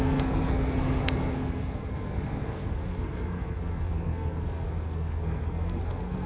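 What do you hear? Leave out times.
Inside the cabin of a 1978 Mercedes-Benz 450 SL on the move: its V8 engine runs steadily under road and tyre rumble, fairly quiet for a convertible.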